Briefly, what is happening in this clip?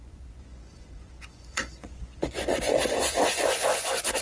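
A stiff brush scrubbing weathering powder into a paper model roof sheet, making a fast scratchy brushing in long stretches.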